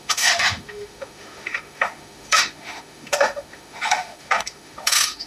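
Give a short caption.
Scattered small plastic clicks and knocks as a plastic toy train engine is handled and its body shell is pried off the chassis.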